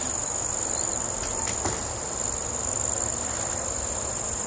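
A steady, high-pitched insect trill, faint and unbroken, with a couple of faint clicks about two seconds in.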